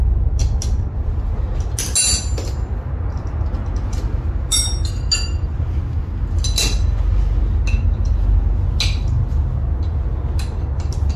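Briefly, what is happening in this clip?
Metal hand tools clinking against the engine's timing belt tensioner as it is undone: about five sharp clinks.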